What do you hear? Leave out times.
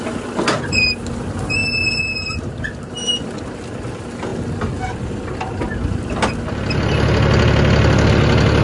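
John Deere tractor engine running steadily while pulling a water-wheel transplanter through rolled rye, with scattered clicks and short high chirps.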